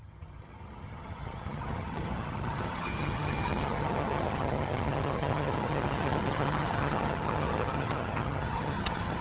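City street traffic noise fading in and then holding steady, with a bicycle bell ringing a few quick times about two and a half seconds in.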